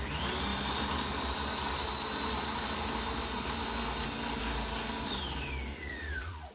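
Electric food processor motor running steadily at high speed with a whine, blending smoked chicken and mayonnaise into a smooth paste. About five seconds in it is switched off and winds down, its whine falling in pitch until it stops.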